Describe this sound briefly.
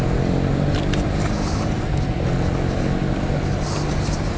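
A motor running with a steady low hum.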